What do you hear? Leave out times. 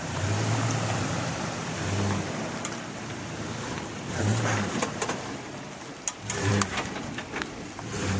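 2006 Dodge Ram Power Wagon's Hemi V8 working at crawling speed over rock.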